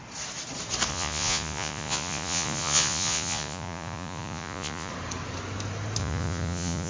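A low, steady rumble that swells about four and a half seconds in, with a few light clicks and scrapes near the start as a CD case is pushed into an automated library return slot.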